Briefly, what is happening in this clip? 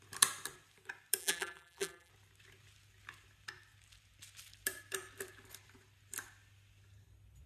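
Metal parts of an Alvey 650A side-cast reel's swing mount being handled and fitted, a washer and pivot screw going on: scattered clicks and clinks in bursts.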